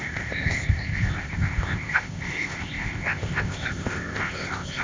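Domestic ducks quacking, a scattered series of short calls, over a steady low rumble.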